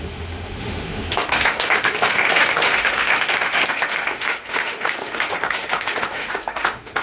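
Small audience applauding with hand claps. The clapping starts about a second in and dies away near the end.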